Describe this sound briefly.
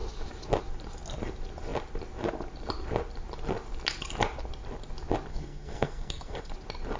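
Close-miked chewing of a hard, crunchy food.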